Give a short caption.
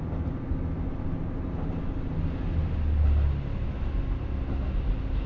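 Inside a KiHa 75 diesel railcar running at about 60 km/h: the underfloor Cummins NTA855-R1 diesel engine drones steadily, with running noise from the wheels and rails and scattered short clicks and knocks.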